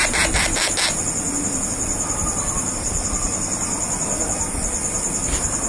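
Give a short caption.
Crickets trilling steadily, a thin high buzz under everything.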